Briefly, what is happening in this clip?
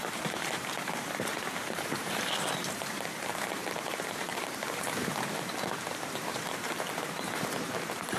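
Steady rain falling, a dense patter of small drops.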